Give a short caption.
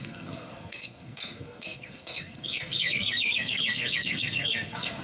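A metal spatula clinks and scrapes against an aluminium kadai as bay leaves and dried red chillies are stirred in hot oil.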